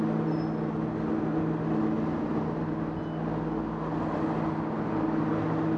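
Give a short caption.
City street traffic heard from a bicycle.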